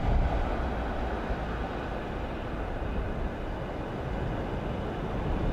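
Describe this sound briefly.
Deep, steady sound-designed rumble, like wind or a heavy engine.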